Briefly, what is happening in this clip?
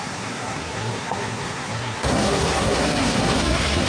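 Steady rush of a flowing river.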